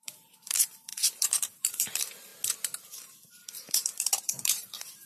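Plastic lipstick cases and caps being handled: irregular light clicks and taps, several a second, as tubes are picked up, turned and uncapped.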